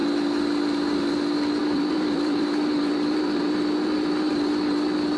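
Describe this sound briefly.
Motor of a Chicco baby food steamer-blender running steadily at one speed, its blade puréeing soft cooked vegetables and turkey. It is loud and even, with a steady hum and a thin high tone above it.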